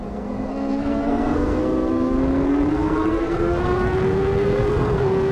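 Sport motorcycle engine at high revs on a racetrack, its pitch climbing steadily as it pulls hard, with brief small dips near the end as it shifts up, over heavy wind rush on the onboard camera.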